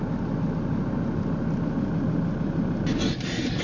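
Car engine idling, heard from inside the cabin as a steady low rumble. About three seconds in, a brighter, higher-pitched layer joins it.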